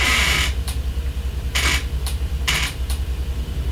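A quiet pause in which a steady low hum runs throughout, with a few faint, brief hisses near the start and around the middle.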